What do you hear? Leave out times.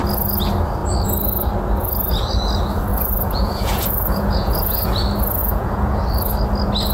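Insects chirping in an even, fast-repeating rhythm, with birds chirping now and then over a low steady hum.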